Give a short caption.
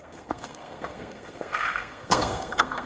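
Scattered metallic clicks, clinks and scuffs of a wrench on the crankshaft pulley bolt as a four-cylinder engine on a stand is turned over by hand to check the engine timing after fitting the timing belt.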